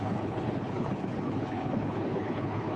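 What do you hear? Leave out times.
Amtrak diesel locomotives hauling a Superliner passenger train past a grade crossing, engines working under load with steady rumble and wheel clatter. The horn sounds the grade-crossing pattern.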